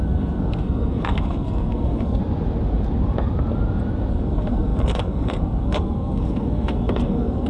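A siren wailing faintly in a slow rise and fall, over a steady low background rumble, with a few sharp clicks.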